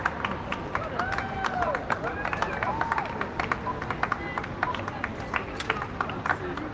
Frankrijklei, Antwerpen, Belgium - Antwerp Night Marathon
This is a continuous recording of the crowds cheering on the runners of the Antwerp Night Marathon, and some of the honking of frustrated car drivers stuck in a traffic jam on the other side of the street. I used a Sony PCM-D100 for this and exported with minimal processing.
Vlaanderen, België / Belgique / Belgien, 11 September